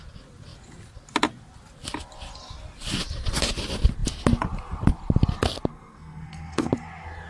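Scattered sharp clicks and knocks of hands handling plastic hoses and parts in a car's engine bay, the loudest a little past the middle.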